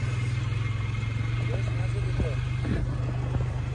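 Polaris Sportsman 500 ATV's single-cylinder four-stroke engine idling steadily, a constant low drone.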